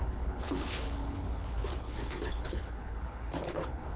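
Plastic packaging rustling and crinkling as small kitchen items are handled, with two louder bursts, about a second in and near the end.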